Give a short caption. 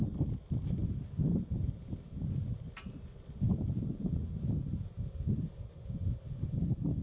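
Wind buffeting the microphone outdoors: an irregular, gusting low rumble that rises and falls throughout.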